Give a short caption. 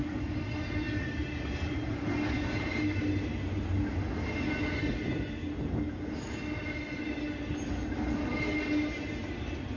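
Train rolling past, its steel wheels squealing against the rails in shifting high-pitched tones over a steady low hum. A few sharp clicks come through along the way.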